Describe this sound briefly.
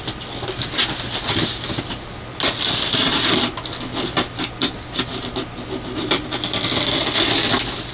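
Cardboard shipping box being handled and opened by hand: the packing-tape seam is slit and the flaps are pulled open, with many scattered knocks, taps and scrapes on the cardboard and spells of scratchy rustling.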